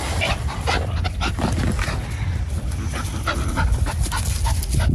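A dog panting close to the microphone in quick, irregular breaths, louder near the end.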